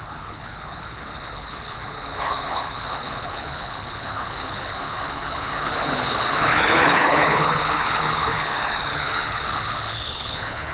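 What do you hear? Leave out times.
JJRC H12C toy quadcopter's motors and propellers whining in flight.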